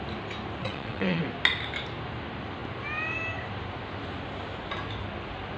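A domestic cat meowing once, a call that rises and then falls, about three seconds in. A sharp clink a little before it is the loudest sound.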